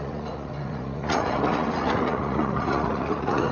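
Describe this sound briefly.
Excavator engine running with a steady low hum, under irregular clanks and knocks.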